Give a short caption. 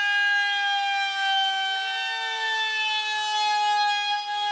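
Bosch plunge router running with a high steady whine while rounding over the curved edge of a wooden board. The pitch sags briefly under load a couple of times.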